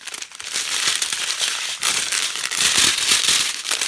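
Small clear plastic bags of diamond-painting drills crinkling as they are handled and shuffled, building about half a second in and loudest around three seconds in.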